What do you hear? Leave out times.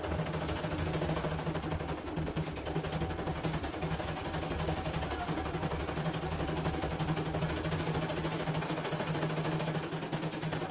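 CNY E900 computerized embroidery machine stitching a design: a rapid, steady rattle of needle strokes over a steady motor hum.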